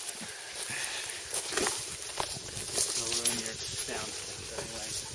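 Footsteps on farm soil, a scatter of soft irregular steps, with faint voices in the background.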